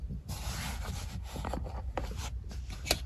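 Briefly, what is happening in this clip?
An orange tabby cat chewing wet cat food from a raised ceramic bowl, with many small wet chewing and lapping clicks.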